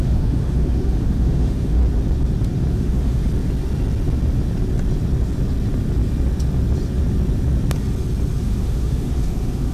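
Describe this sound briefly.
Steady low rumble of a jet airliner's engines and airflow heard inside the passenger cabin in flight.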